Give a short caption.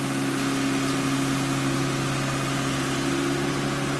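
1996 Rosco RB48 rotary broom sweeper running steadily, its engine droning while the angled broom spins against the dirt surface.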